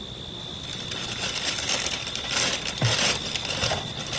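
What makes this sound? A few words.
paper packaging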